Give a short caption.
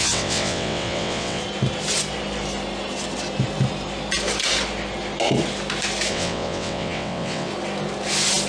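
Kraft paper crinkling and rustling in repeated bursts as it is folded over the mouths of glass jars and tied down with twine.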